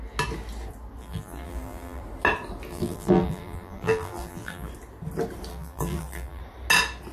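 Spoon knocking and scraping against a glass mixing bowl as chicken drumsticks and vegetables are turned in a thick marinade: irregular knocks, about one a second.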